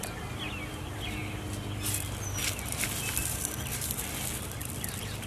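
Small gravel pebbles clicking faintly as a hand sifts and moves them, with a few short bird chirps in the background.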